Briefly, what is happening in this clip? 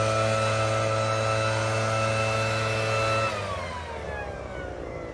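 Backpack leaf blower running steadily at a constant pitch.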